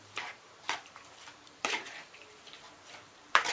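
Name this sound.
spoon and bowl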